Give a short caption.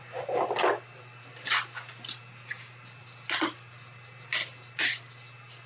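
Trading cards in plastic holders being handled and set down on a wooden table: irregular clicks, taps and rustles.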